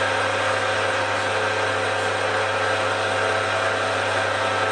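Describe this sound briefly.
Metal-working lathe running at a steady speed, its four-jaw chuck spinning, with an even motor and drive hum that holds unchanged throughout.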